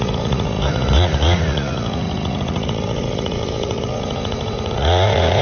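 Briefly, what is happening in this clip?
Husqvarna 460 Rancher two-stroke chainsaw running and cutting into a tree trunk. The engine note is steady.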